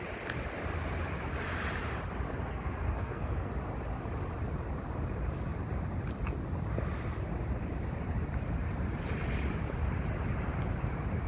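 Wind blowing, rumbling on the microphone, with gusts swelling about one and a half seconds in and again near the end.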